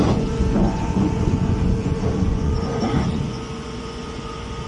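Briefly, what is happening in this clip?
Hydraulic rice-straw baler press running with a steady hum of several held tones.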